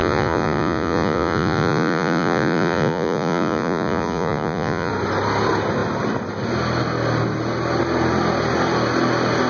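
Taxi's car engine running at low speed, heard from inside the cabin, its pitch shifting a couple of times.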